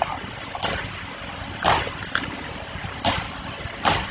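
Computer mouse button clicking: faint single sharp clicks about once a second, some six in all, with the loudest near the middle.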